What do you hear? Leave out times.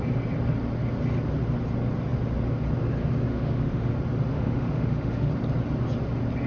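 A steady low hum and rumble.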